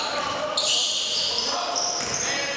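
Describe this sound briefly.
Live indoor basketball game sound echoing in a gym: a basketball bouncing, many short high squeaks of sneakers on the wooden court, and players' voices calling out.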